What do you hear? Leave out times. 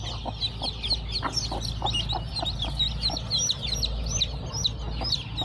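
A brood of newly hatched chicks peeping nonstop, many rapid high chirps overlapping, with the broody hen clucking low beneath them.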